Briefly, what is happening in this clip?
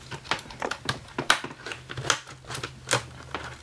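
Plastic snap clips of the Asus X54C's LCD bezel popping loose as the bezel is pried off the screen lid by hand. Irregular sharp clicks and crackles of plastic come one after another.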